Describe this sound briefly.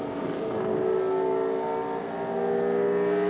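Formula 1 car's Cosworth DFV V8 running at high revs on-board, its pitch climbing steadily through each gear and dropping back at each of several upshifts.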